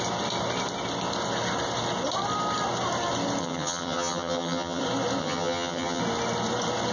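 Steady patter of water drops, like light rain: snow melting in the sun and dripping from the branches onto the snow and ground.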